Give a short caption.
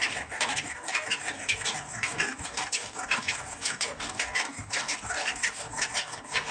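Belt-driven toka (chaff cutter) chopping green fodder, its flywheel blades clattering in a fast, even rhythm, powered by an old Ruston Hornsby stationary diesel engine running steadily.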